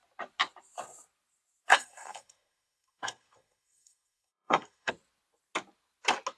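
Irregular short clicks and knocks, about a dozen in a few clusters, from hands and a tool handling hard plastic trim and metal around the tailgate hinge.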